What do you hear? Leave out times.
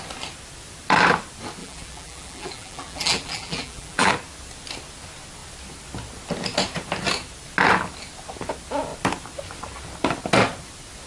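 Plastic cookie-cutter shapes, scissors and pencils clattering as they are handled and dropped into clear plastic storage boxes.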